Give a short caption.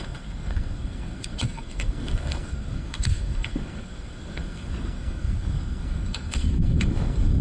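Hand staple gun firing staples through a plastic tarp into the wooden frame beneath.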